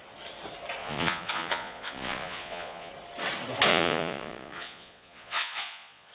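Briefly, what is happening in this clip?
Gunfire during a firefight: about a dozen shots, single and in short bursts, spaced irregularly, each ringing off with a long echo through the surrounding buildings.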